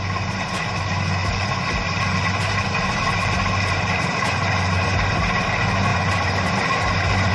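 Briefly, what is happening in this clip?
Kubota DC-70 Plus rice combine harvester running as it cuts and threshes: a steady diesel engine hum with higher steady tones above it, growing louder as the machine draws closer.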